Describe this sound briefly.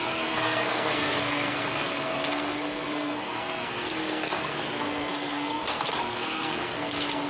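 HART upright vacuum cleaner running on carpet, its motor hum dipping and rising slightly as it is pushed back and forth.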